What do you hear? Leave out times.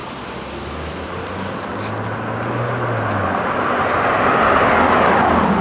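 A car passing by.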